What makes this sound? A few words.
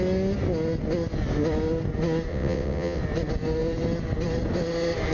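dirtbike engine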